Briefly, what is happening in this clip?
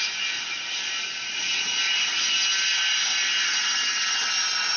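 Learjet 45XR's two rear-mounted Honeywell TFE731 turbofans spooling up for takeoff.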